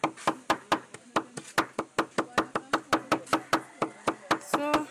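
Knife chopping garlic: rapid, even strokes, about five a second.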